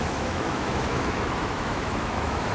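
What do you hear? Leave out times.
Road traffic driving over a level railroad crossing: a steady rush of car tyres and engines.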